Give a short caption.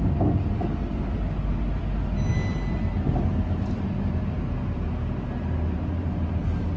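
Scania K230UB city bus running along the road, heard from inside the passenger cabin: a steady low rumble from its rear-mounted five-cylinder diesel, with road noise and small rattles.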